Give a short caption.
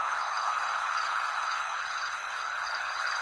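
Wordless ambient passage of a record played from vinyl.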